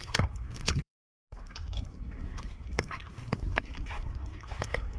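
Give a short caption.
Bare feet squelching and sucking in soft, wet riverbank mud: a string of irregular wet clicks and slaps over a steady low rumble.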